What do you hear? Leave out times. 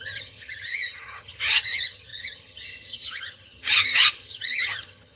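Scattered bird chirps.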